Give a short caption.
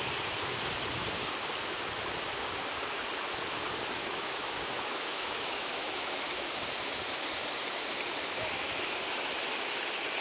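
Mountain stream running over rocks: a steady, even wash of flowing water.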